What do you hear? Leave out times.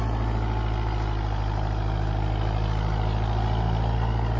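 Kubota four-wheel-drive tractor's diesel engine running steadily under heavy load in first high gear, pulling an 11-tine cultivator and a 14-disc harrow at once.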